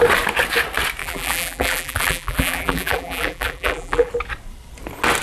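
Light, irregular taps, clicks and rustles of small items being handled on a kitchen counter, with a brief lull about four seconds in and a few sharper taps just after it.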